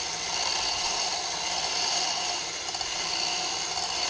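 Electric hand mixer running steadily, its beaters whisking egg whites in a stainless steel bowl until they are stiff.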